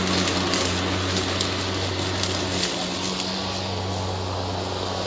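Greenworks Pro 80V brushless cordless lawn mower running while cutting grass: a steady low motor and blade hum that grows a little fainter about halfway through.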